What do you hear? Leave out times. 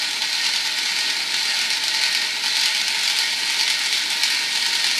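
Small electric can opener running continuously, its motor and gears whining and grinding steadily as it works around a can, with a few brief dips in the sound.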